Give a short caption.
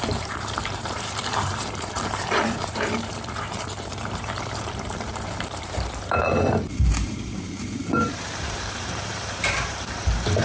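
Steel ladle stirring thick chicken and potato curry in a clay pot, with irregular scraping strokes against the pot and an occasional knock, over the sizzle of the curry cooking.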